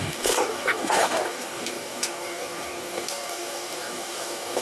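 A dry instant-noodle block and its plastic packet rustle and click as the block is set into a bowl. This is followed by faint water trickling from a jug onto the dry noodles.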